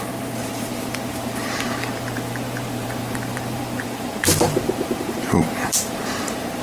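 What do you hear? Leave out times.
Small handling noises of hands working small plastic parts.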